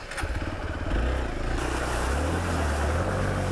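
Hero Xpulse 200 4V's single-cylinder engine revving hard as the motorcycle pushes through a deep river crossing. The engine comes in loud about half a second in, and a steady hiss of churned water joins it about one and a half seconds in.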